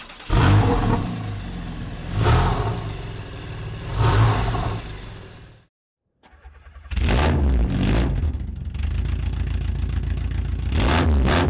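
A Porsche 911 Carrera 4S flat-six revved hard three times, about two seconds apart, then cut off abruptly. After half a second of silence a car engine comes in suddenly and runs loud, ending in quick blips about three a second.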